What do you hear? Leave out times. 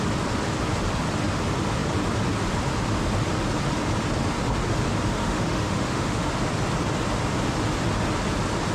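Steady rushing of water flowing through the channel beneath a traditional water-powered stone flour mill (gharat), let in from above to drive its horizontal wheel.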